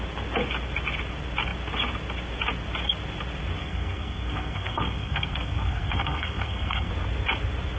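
Scattered sharp, irregular clicks and ticks, several a second at uneven spacing, over a steady low hum.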